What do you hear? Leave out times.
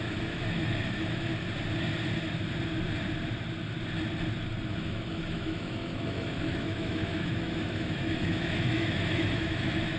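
Yamaha WR250 dirt bike's single-cylinder engine running steadily under way on the trail, heard from a camera mounted on the bike.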